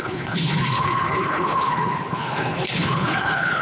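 Kendo bout: sharp knocks and thuds of bamboo shinai strikes and stamping feet on a wooden gym floor, with a long drawn-out kiai shout held steady for nearly two seconds and another shout falling in pitch near the end.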